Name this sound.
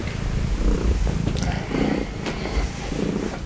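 cat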